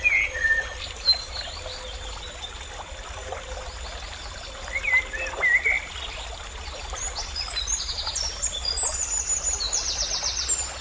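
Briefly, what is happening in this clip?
Forest ambience.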